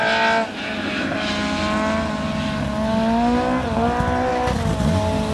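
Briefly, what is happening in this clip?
Opel Corsa's C20XE 2.0-litre 16-valve four-cylinder engine at full throttle in a sprint run: revs climb and fall several times, with sharp drops as it shifts gears and lifts for corners.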